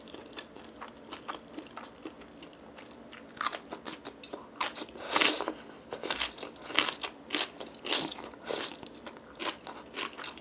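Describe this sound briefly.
Close-miked eating.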